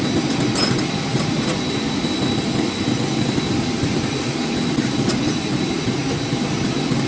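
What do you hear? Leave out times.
Steady machine drone with a faint high whine running under it, and a few faint light clicks scattered through.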